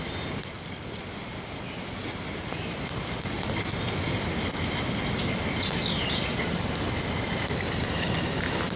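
Wood campfire burning under a coffee-can pot: a steady hiss with scattered sharp crackles and pops.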